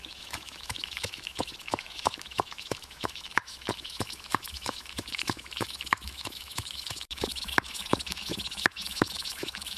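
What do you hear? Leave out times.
Hot oil sizzling in a pan with scorpions frying in it.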